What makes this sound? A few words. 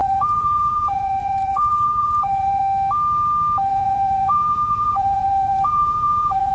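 level crossing alarm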